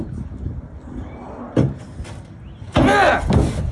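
A few knocks and thumps of things being handled: a faint knock, then a sharp bang about three seconds in, the loudest sound, followed half a second later by a second knock.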